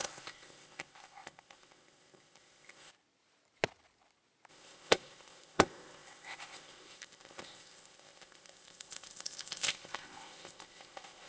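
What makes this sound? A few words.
hatchet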